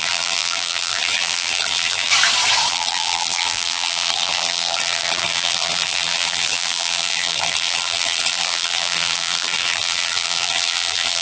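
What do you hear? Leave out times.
Whole tomatoes frying in hot oil in an aluminium kadai: a steady sizzle with fine crackling throughout.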